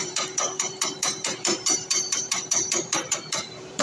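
Welder's chipping hammer tapping quickly and evenly on a steel shaft held in a lathe, about five light metal knocks a second, stopping near the end, followed by a louder clatter as the hammer lands on a wooden board. A steady low hum runs underneath.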